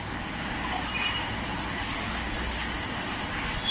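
Steady background noise, an even hiss with a low rumble underneath, unchanging throughout, with no speech.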